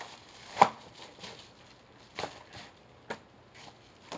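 A stiff mailing envelope being opened by hand: a series of short sharp clicks and taps of paper and packaging, the loudest about a second in.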